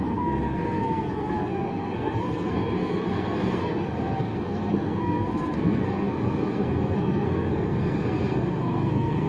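Distant siren wailing, its pitch drifting slowly and unevenly up and down, over a steady low rumble.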